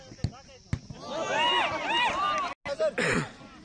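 A football struck hard from the penalty spot, with a second sharp thud about half a second later, then several people shouting excitedly. Near the end a brief loud noisy burst follows a short dropout.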